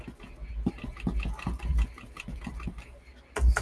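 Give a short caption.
A paintbrush dabbing acrylic paint onto a canvas on a wooden easel: irregular soft taps and dull thumps.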